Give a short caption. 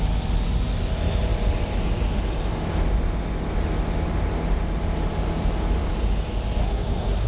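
Kitfox light aircraft's engine and propeller droning steadily in cruise, heard from inside the cockpit.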